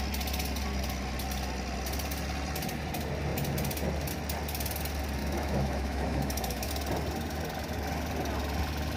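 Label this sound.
excavator engine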